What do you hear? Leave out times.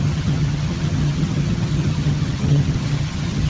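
Thunder rumbling low under steady rain falling on leafy trees.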